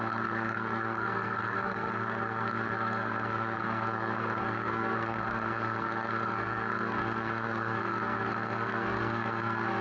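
Air Command gyroplane in flight, its engine and pusher propeller running at a steady, unchanging pitch.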